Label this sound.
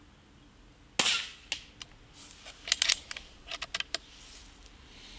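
air rifle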